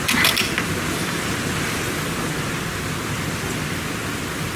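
A few sharp clicks in the first second as the bolt of a PCP air rifle is worked to chamber the next pellet between shots. After that, only a low steady background hiss.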